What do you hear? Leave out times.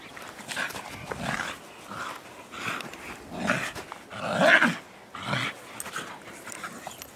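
Dog growling in short bursts while tugging on a ball-on-rope toy.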